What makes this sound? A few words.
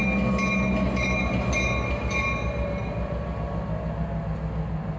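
locomotive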